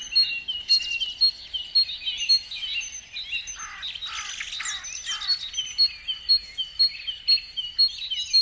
Stružinec, Jistebnice, Česko - morning birdscape in the fields
open hilly landscape: fields, and pastures with scattered vegetation; small cottage nearby with occasional traffic, otherwise pretty quiet
recording equipment: Zoom f8n with Audio-Technica BP4025 stereo mic
Jihozápad, Česko